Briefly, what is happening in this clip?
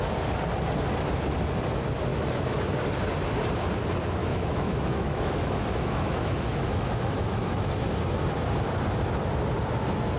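Autorack freight cars rolling past at speed: a steady rumble and clatter of steel wheels on the rails.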